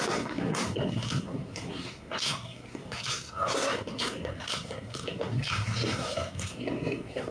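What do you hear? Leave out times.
Close-miked chewing of a handful of chicken curry and rice eaten with the fingers: irregular wet smacking and mouth clicks.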